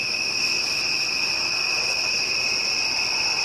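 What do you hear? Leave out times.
A chorus of crickets at night, trilling in one unbroken, steady high drone.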